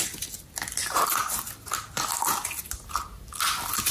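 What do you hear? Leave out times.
Soft clay being pulled and torn out of small plastic bottles while the bottles are squeezed and handled: irregular crackling, clicking and squishing.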